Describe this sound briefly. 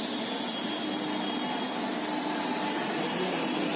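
WAG5 electric locomotive rolling slowly past alongside the platform: a steady whirring rush from its motors and cooling blowers with thin high whines over it, growing a little louder as it draws level.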